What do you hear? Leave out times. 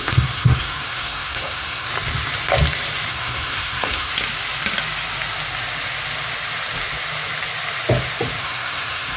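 Chopped onions sizzling softly in a non-stick frying pan as a heap of blanched, chopped nettles is tipped in. A steady gentle sizzle runs under a few sharp clicks and taps of a wooden spatula against the pan.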